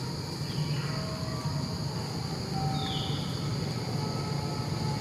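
Steady high-pitched insect chorus in forest, with a few faint short whistle-like calls now and then.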